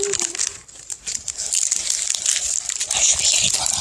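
Foil Pokémon booster pack wrapper being torn open and crinkled by hand: a dense run of crackling that starts about a second in and keeps going.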